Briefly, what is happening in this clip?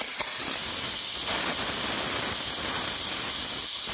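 Air carbon arc gouging on heavy steel plate: a loud, steady hiss of the compressed-air jet over the crackle of the arc as the carbon electrode cuts out the worn mouldboard. It stops briefly a few times.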